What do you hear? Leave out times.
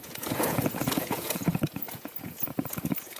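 Mountain bike rattling and clattering as it rolls down a rough, dry dirt trail, tyres rumbling over the ground.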